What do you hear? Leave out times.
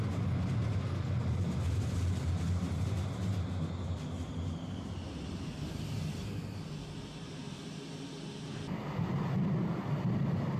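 Trams running through an underground station: one approaches and runs past.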